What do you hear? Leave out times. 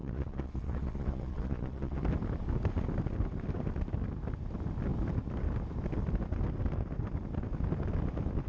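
Wind buffeting the microphone of a camera on a moving road bike: a loud, steady rush of noise, heaviest in the low range, with no letup.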